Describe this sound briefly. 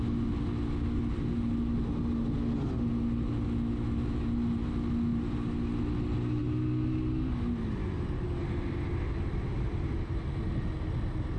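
Brixton BX5 motorcycle engine running under way.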